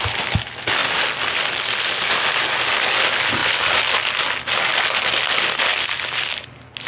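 Plastic packaging being crumpled and crinkled by hand, close to the microphone, for about seven seconds. It stops near the end, leaving a few light handling ticks.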